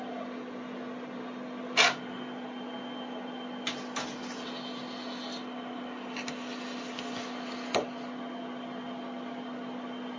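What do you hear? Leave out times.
HP 7585B pen plotter humming steadily at idle while the finished plot is taken off its drum.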